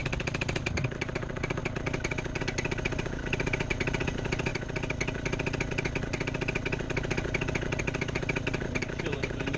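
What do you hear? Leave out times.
Paramotor engine running steadily on the pilot's back, with a fast, even firing rhythm and no revving.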